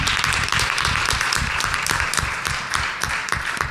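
Audience applauding: a dense patter of hand claps that thins out near the end.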